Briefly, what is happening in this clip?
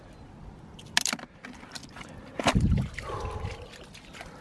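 Steel-capped boots squelching through soft, wet mangrove mud.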